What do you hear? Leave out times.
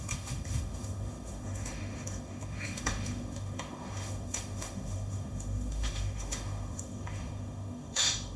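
A knife cutting set barfi in a stainless steel tray: scattered small clicks and scrapes of the blade against the steel.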